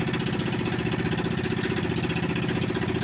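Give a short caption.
Outrigger boat (bangka) engine running steadily and loudly with the boat under way.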